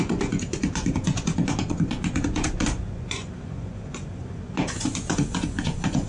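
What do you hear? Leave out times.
Two metal spatulas chopping and scraping ice cream base on the steel cold plate of a rolled-ice-cream machine. They make fast clacking taps in bursts with short pauses, as the base is chopped and mixed while it freezes.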